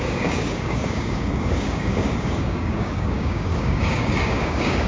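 Double-stack container train being shoved slowly into the yard tracks: a steady low rumble with no distinct clanks or squeals.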